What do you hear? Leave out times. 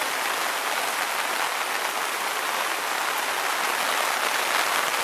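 Loud, steady downpour of heavy rain on leaves and waterlogged ground, an even hiss that doesn't let up.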